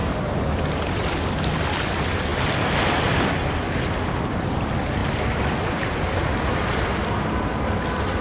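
Steady harbourside ambience: a constant wash of wind and water noise over a low rumble, with no distinct events.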